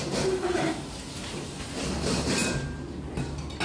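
Dishes and tableware clinking and knocking in a few separate strokes, with a sharp clink near the end, over low room noise.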